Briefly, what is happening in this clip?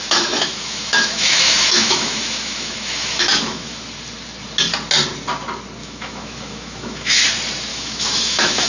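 Chicken pieces sizzling in a hot stainless steel wok.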